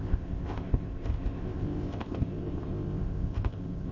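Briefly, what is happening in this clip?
Steady low rumble of a car's engine and tyres on a slushy, snow-covered road, heard from inside the cabin.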